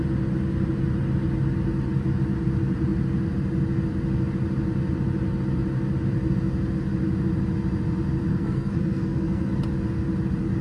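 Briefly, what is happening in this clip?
Boeing 787-8 cabin noise while taxiing, heard from inside the cabin: the GEnx engines at idle as a steady hum and rumble with a few constant tones.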